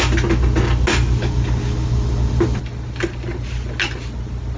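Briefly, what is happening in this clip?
Scattered sharp plastic clicks and taps from a makeup palette case being handled.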